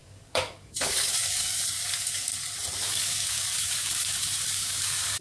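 Pieces of bottle-gourd and gram-flour snack shallow-frying in a little hot oil in a nonstick pan, giving a steady sizzle. The sizzle comes in about half a second in, after a short sharp burst, and cuts off abruptly near the end.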